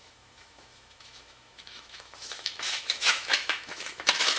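Paper rustling and crinkling as a thank-you card is handled and pulled out. It starts about two seconds in and comes as a quick run of sharp, scratchy strokes.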